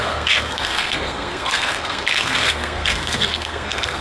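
Footsteps on asphalt: about six short scuffing steps at a walking pace, roughly one every two-thirds of a second.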